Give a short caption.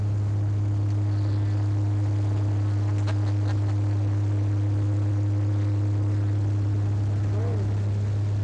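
Turboprop airliner's engines and propellers at takeoff power, heard inside the cabin during the takeoff roll: a loud, steady drone with a strong low hum.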